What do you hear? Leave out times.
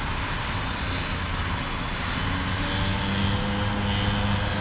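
Small 50 cc two-stroke engine fitted with a big-bore race kit and 19 mm race carburettor, on a converted scooter, running at high revs as it laps the track.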